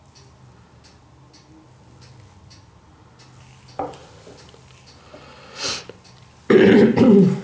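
A person coughs hard near the end, after a short breathy intake of breath. Before that there is only faint, regular ticking.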